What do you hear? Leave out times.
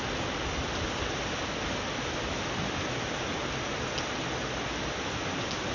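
Steady rain falling: an even hiss.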